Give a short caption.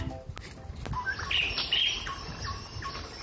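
Two bleats.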